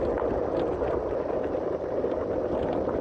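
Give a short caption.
Rushing wind and road noise from a bike in motion, with steady small rattles and clicks and a few sharper knocks throughout.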